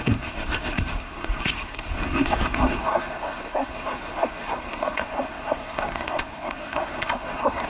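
Knife carving a pot-hanger notch into a stick of dry wood, not green wood. A few sharp knocks come in the first two seconds, then a run of short, quick cutting strokes.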